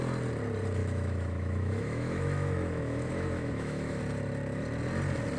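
Single-stage gas snowblower running while being pushed through snow; its small engine's pitch wavers up and down as it works.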